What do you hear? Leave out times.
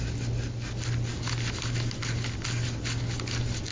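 Handheld gua sha scraping tool stroking over oiled skin on a back: a run of short, quick, irregular scrapes, over a steady low hum.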